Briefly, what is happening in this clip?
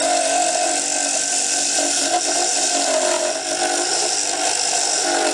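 Wood lathe spinning a dart barrel while a hand-held turning tool cuts into the wood: a steady motor hum that wavers slightly in pitch, under a continuous hiss of wood being shaved.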